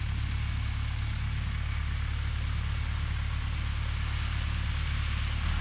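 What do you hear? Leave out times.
Tractor engine running steadily as the tractor drives closer while mowing, growing gradually louder.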